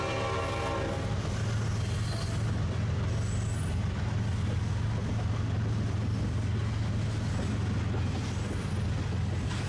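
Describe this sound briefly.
Freight train rolling by at close range: a steady low rumble of locomotive and steel wheels on rail, with clicks and light squeals from the wheels.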